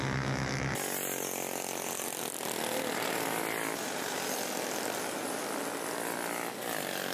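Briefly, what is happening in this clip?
Small motorcycle engine running hard at racing speed, its note rising and falling as it revs through corners and straights.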